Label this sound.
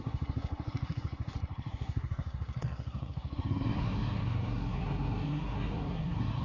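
engine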